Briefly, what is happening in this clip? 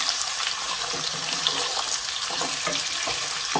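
Carrots and green beans sizzling in hot oil in a wok, a steady hiss, while a spatula stirs them with a few short scrapes and knocks against the nonstick pan.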